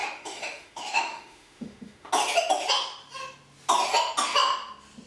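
A person's voice in several short bursts, each under a second long, with quiet gaps between them.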